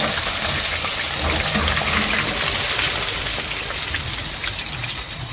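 Rohu fish pakoras deep-frying in a kadhai of hot oil: a steady sizzle with fine crackles, easing off a little near the end.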